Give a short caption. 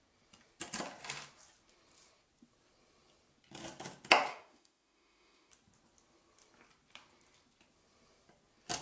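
Kitchen knife cutting through pieces of carp on a wooden chopping board.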